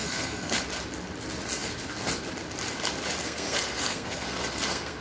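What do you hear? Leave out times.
Rustling and crinkling of clothes and their packaging being handled, in many short irregular crackles.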